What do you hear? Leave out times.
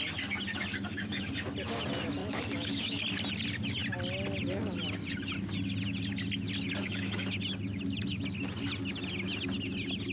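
Many chickens calling at once in a dense, continuous chorus of short, high chirps and clucks, over a steady low hum.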